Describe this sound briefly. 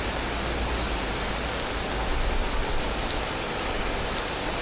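Steady hiss of takoyaki batter frying in the non-stick pan of a gas takoyaki machine over its lit burner.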